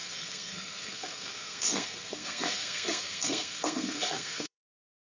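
Spice paste sizzling in hot oil in a metal kadhai, with a flat metal spatula scraping and stirring it in a series of strokes from about one and a half seconds in. The sound drops out for about half a second near the end.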